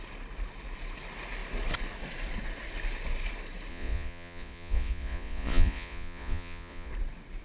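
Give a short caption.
River water rushing and lapping around a wading angler, heard muffled and rumbling through a GoPro's housing while a salmon is played on a bent rod. Two sharp knocks come late on.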